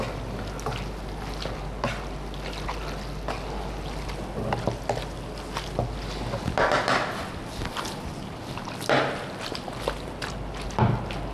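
Wooden spatula stirring and tossing sauced fettuccine in a nonstick frying pan: frequent light taps and scrapes against the pan, with a few louder scrapes about six and a half, eight and a half and ten and a half seconds in.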